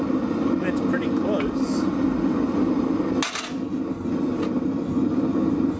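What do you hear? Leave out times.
Hand hammer striking red-hot steel on an anvil.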